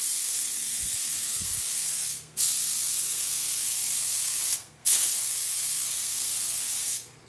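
Siphon-feed air spray gun spraying paint: three hissing bursts of about two seconds each as the trigger is pulled and let go, stopping a little before the end.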